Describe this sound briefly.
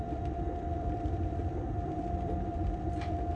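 Locomotive cab noise while running on the line.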